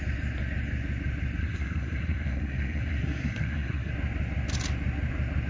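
Diesel-electric locomotive heard from afar, its engine giving a steady low rumble as the train approaches. A brief faint click comes about five seconds in.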